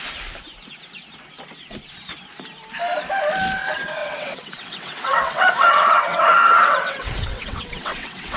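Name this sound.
rooster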